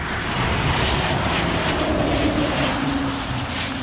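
Water spraying onto a car during a wash, a steady hiss.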